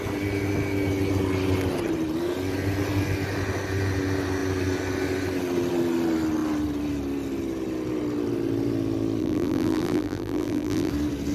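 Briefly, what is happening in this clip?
Quad bike (ATV) engine running under load, its pitch rising and falling repeatedly with the throttle as it rides over sand dunes.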